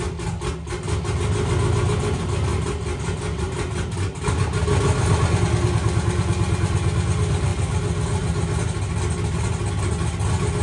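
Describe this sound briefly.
Turbocharged 5.3-litre LS V8 running at idle just after starting, with no thermostat fitted, as it warms up while oil pressure is watched.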